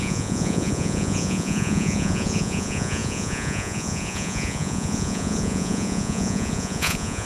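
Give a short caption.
Forest ambience: a steady high insect drone with scattered short bird chirps and calls, and a few sharp clicks.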